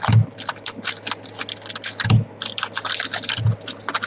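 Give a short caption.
Trading card packs being opened and the cards handled: wrapper crinkling and a dense patter of small clicks.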